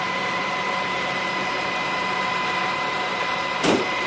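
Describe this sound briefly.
Rollback tow truck's engine running while the hydraulic tilt bed is worked from its side controls.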